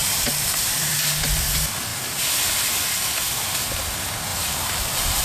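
Chicken leg quarters sizzling on the hot grate of a charcoal drum smoker, a steady hiss as sauce and fat drip onto the coals, with a few light clicks of tongs and the basting pot.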